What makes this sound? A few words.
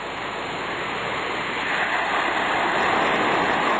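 sea waves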